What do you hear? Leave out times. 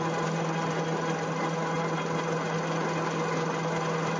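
YD-PL200C toilet-roll rewinder line running.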